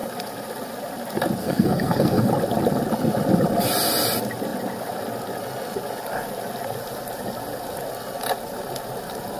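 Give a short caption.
Scuba diver breathing through a regulator, heard underwater.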